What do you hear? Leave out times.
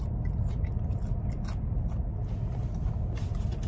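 A person chewing a mouthful of chicken sandwich close to the microphone.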